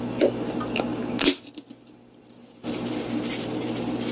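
A few sharp clicks from handling a plastic seasoning shaker, the loudest about a second in, followed by a brief dead silence. Then a faint hiss and rattle as pepper-garlic seasoning is shaken onto raw pork chops.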